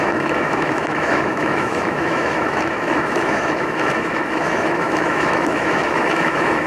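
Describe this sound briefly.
Steady rolling noise of a road bike heard through its bike-mounted camera: tyre and road rumble on tarmac mixed with wind rush.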